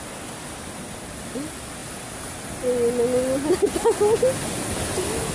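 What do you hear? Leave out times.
Sea waves surging over a rocky breakwater: a steady rush of surf.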